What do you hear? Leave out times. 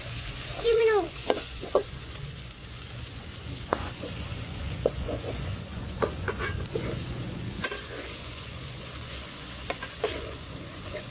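Chopped tomatoes and onions sizzling in hot oil in an aluminium kadai, being frying soft, while a perforated metal spatula stirs them with repeated scrapes and clicks against the pan.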